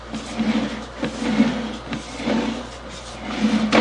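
Sewer inspection camera's push cable being pulled back out of a drain line, giving an irregular series of rubbing, scraping bursts about twice a second, with a sharp knock near the end.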